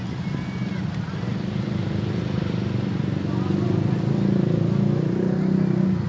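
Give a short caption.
Small outboard motors on inflatable rescue boats running on the water, mixed with the indistinct chatter of a crowd.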